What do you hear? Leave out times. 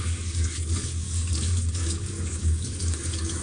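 Kitchen faucet running steadily into a stainless steel sink while lettuce leaves are rubbed and rinsed by hand under the stream, with a couple of brief knocks.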